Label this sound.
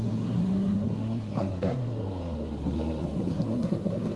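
car engine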